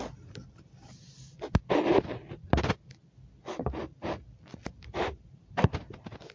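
Hands squeezing and working a lump of store-bought slime with plastic stars in it: irregular clicks and scraping sounds.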